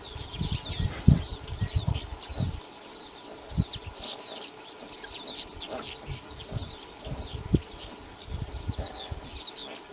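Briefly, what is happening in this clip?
Birds calling with many short, high, falling chirps, over irregular low rumbling with a couple of louder knocks.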